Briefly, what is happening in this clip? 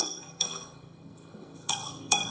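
Metal spoon clinking and scraping on a plate while someone eats.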